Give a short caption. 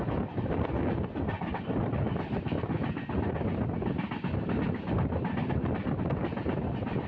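Jan Shatabdi Express train running on the Konkan Railway: a steady rumble and rattle of wheels on the rails.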